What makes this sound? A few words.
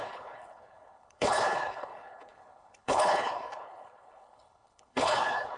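pistol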